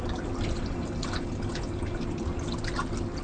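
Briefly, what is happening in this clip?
Commercial kitchen background noise: a steady hum of ventilation and equipment.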